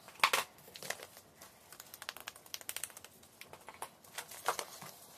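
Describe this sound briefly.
A large block of natural chalk being broken apart by hand: sharp cracks and snaps as slabs split off, in irregular clusters, with softer crumbling and crunching of chalk between them.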